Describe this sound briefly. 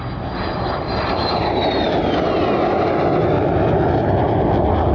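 MiG-17F's VK-1F afterburning turbojet on a low, fast pass.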